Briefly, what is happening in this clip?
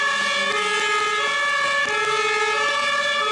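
Fire engine's German two-tone siren (Martinshorn) sounding its alternating high-low tones continuously as the truck drives past on a wet road.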